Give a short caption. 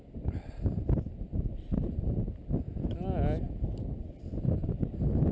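Wind buffeting the microphone while walking through snow.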